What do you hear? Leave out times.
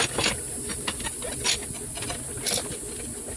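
Irregular metal clicks and rattles of a torque multiplier and torque wrench being fitted and worked on the lug nuts of a motorhome's dual rear wheel.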